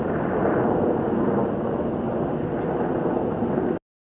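AH-64 Apache attack helicopter in flight: a steady, loud rotor and turbine noise that swells slightly about half a second in, then cuts off suddenly near the end.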